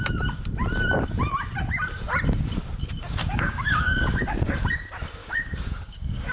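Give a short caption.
Hunting dogs giving short, pitched yelps in quick succession, typical of hounds on the trail of a hare.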